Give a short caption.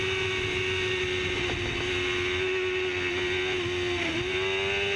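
Racing motorcycle engine at high revs, heard onboard with wind rush.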